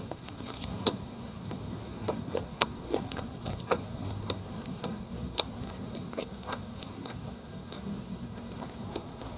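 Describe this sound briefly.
Close-miked eating of a hot dog, a sausage in a soft bread roll: bites and chewing with many small wet, crackly clicks scattered throughout, a few of them sharper and louder. A steady low hum lies under it.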